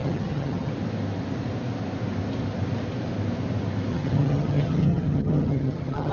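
Rolling thunder: a continuous low rumble that swells to its loudest about four and a half seconds in.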